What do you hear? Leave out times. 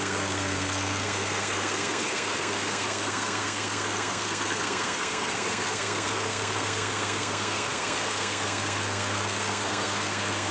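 Kubota DC70 Plus combine harvester's diesel engine and threshing machinery running steadily under load as it cuts flattened, lodged rice.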